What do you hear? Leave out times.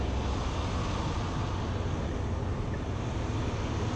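Steady low rumble and hiss of a semi truck running, with no distinct events.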